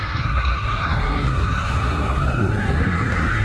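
Riders screaming in long, overlapping held cries as the flume-ride boat plunges down the drop, over a steady low rumble of rushing air and water. Near the end a sudden crash marks the boat splashing down.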